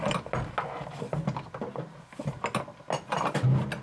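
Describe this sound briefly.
Irregular clacks, clicks and rattles of an angle grinder, its cord and its discs and wire wheel being packed into a hard plastic tool case.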